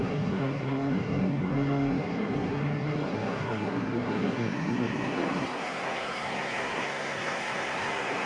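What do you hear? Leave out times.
Pickup truck engine running hard at high revs while it drags a weight-transfer pulling sled.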